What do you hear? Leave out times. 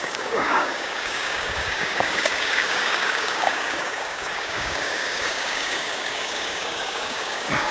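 Water running steadily through a beaver dam of sticks and mud, with a few light clicks now and then.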